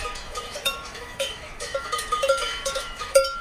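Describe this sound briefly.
Cow bells clanging on grazing cows, several bells ringing at once out of step.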